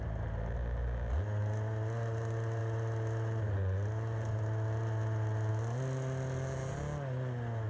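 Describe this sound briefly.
Onboard sound of an HPI Baja 5B 1/5-scale RC buggy's small two-stroke gas engine, revving up and easing off again and again as it drives.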